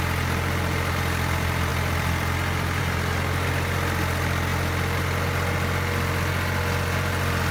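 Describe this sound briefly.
Tractor diesel engine running steadily.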